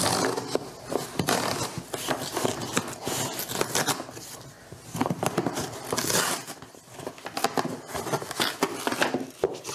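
A corrugated cardboard box being torn open along its pull strip, with an irregular ripping and rasping. Then come scraping of the cardboard flaps and crinkling of bubble wrap and a plastic bag as the packed contents are lifted out.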